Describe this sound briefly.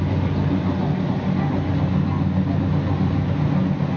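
Loud, steady, low mechanical rumble with a droning hum, unchanging throughout.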